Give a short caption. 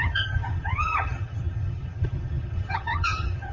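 Albino Indian ringneck parakeet making a string of short squeaky chirps and chattering calls while it is being petted, about half a dozen separate calls, one of them a longer rising-and-falling note.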